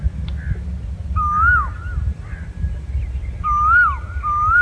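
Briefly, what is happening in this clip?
Asian koel singing.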